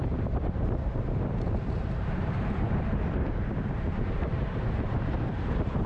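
Wind buffeting the microphone of a camera on a road bike riding at speed, a steady rumbling rush.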